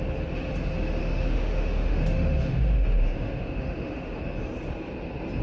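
Orona 3G machine-room-less traction elevator car in motion: a low rumble with a steady high whine over it, which peaks and drops away a little after two and a half seconds in as the car comes to a stop. Near the end the car doors slide open.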